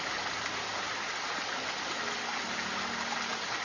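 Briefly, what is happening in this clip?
Waterfall running over rock: a steady, unbroken rush of falling water.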